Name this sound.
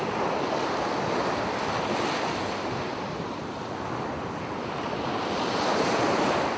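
ocean waves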